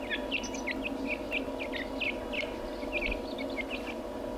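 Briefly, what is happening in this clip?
Francolin chicks cheeping faintly: many short, high peeps scattered irregularly, with a steady faint hum underneath.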